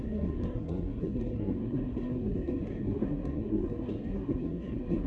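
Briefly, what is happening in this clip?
Freight wagons rolling past at steady speed.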